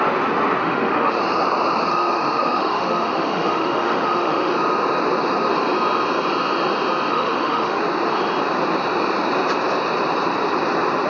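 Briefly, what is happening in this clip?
Jet airliner turbofan engines, a steady rushing noise with a faint high whine over it.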